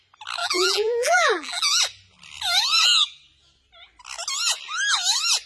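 Pet parrots chattering in high, wavering calls, three bouts of about a second each, with a kissing "mwah" near the start.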